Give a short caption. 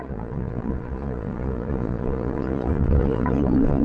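Steady wind rush and low road rumble of a ride along an elevated road.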